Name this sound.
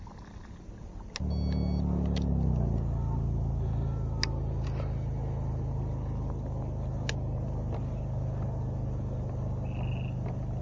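motor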